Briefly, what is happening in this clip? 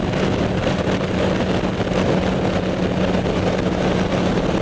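Motorcycle engine running while riding at road speed, under a steady rush of wind and road noise.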